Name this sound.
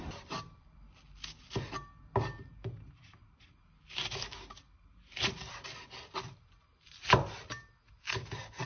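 knife chopping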